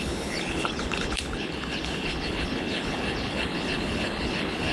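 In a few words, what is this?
fishing reel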